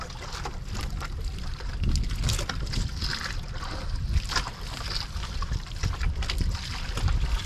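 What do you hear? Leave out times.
A steady low rumble on a fishing boat at sea, with scattered short knocks.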